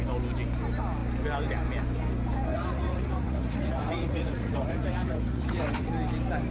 Jinan Rd, Taipei City - Nonviolent occupation
Nonviolent occupation, To protest the government's dereliction of duty and destruction of human rights, Zoom H4n+ Soundman OKM II
18 August 2013, ~23:00